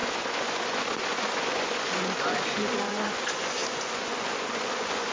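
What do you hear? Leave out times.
Honeybee swarm buzzing steadily, a dense hum of many bees, with a few faint ticks.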